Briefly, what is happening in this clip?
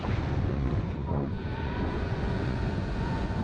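Small 50cc four-stroke engine of a Honda Vision 50 moped scooter running at road speed, under heavy wind buffeting on the onboard microphone, with a steady thin whine above the rumble.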